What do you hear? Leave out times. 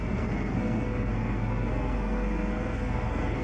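Eurocopter AS365 N3 Dauphin helicopter running on the ground with its rotors turning: the steady rush and low rapid beat of the main rotor over its twin turbine engines, with a steady whine on top.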